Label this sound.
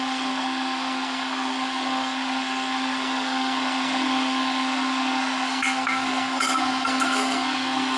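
fume extractor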